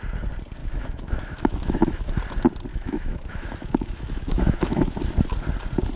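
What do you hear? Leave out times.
Full-suspension mountain bike descending a dirt singletrack: tyres rolling over the ground, with frequent irregular knocks and rattles from the bike over bumps, over a low rumble.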